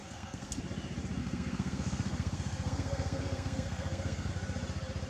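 A small engine running at a steady idle with a fast, regular low throb that grows louder about half a second in. A single sharp click sounds shortly before that.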